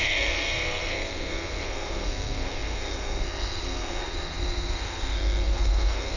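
Steady low electrical mains hum with faint hiss during a pause in the recitation. In the first second, the echoing tail of the reciter's chanted Quran recitation dies away.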